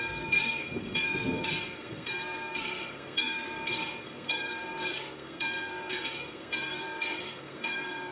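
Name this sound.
level crossing bell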